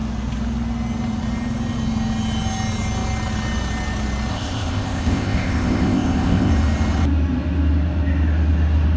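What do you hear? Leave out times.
Iveco city buses' engines running as they idle and drive past.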